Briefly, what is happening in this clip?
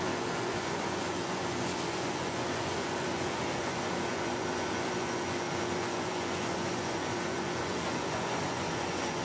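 An engine or motor running steadily: a constant hum under an even mechanical noise, with no change in speed.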